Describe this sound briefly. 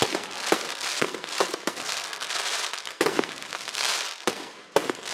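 Professional fireworks display: aerial shells bursting in rapid succession, with crackling from glittering stars between the bangs.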